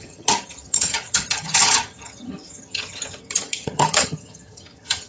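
Irregular sharp clicks and smacks of a small child eating with chopsticks, about ten in a few seconds.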